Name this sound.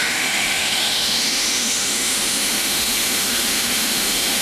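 sound effect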